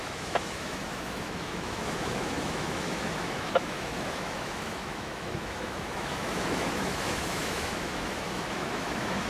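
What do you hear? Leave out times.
Wind gusting on the microphone over choppy, wind-driven river water, a steady rushing noise with a few brief sharp clicks.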